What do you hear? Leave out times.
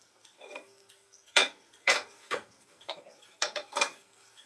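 Irregular sharp clacks and knocks of speaker magnets being handled against each other and a small CRT television's case and screen.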